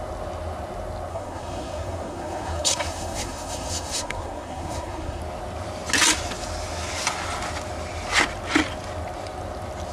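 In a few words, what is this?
scoop scraping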